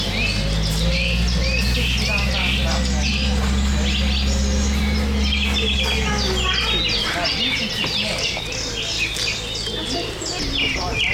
Beer, Devon, UK - outside cafe/reception at Beer caves
1 June 2012, ~15:00